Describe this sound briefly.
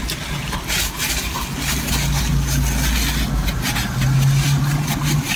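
Close-up chewing and mouth sounds of someone eating a fast-food burger and fries, with small clicks and crinkles of a paper food wrapper being handled, over a low steady hum.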